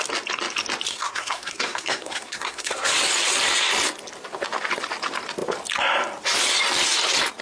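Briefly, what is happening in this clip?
Close-miked eating of spicy instant noodles: wet slurping and chewing with lip smacks.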